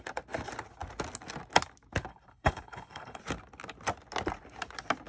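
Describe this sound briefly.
Cardboard-backed plastic blister pack of an action figure being handled and turned: a run of irregular light clicks, taps and crinkles of card and stiff plastic.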